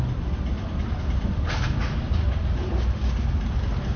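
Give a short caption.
Steady low rumble of street traffic.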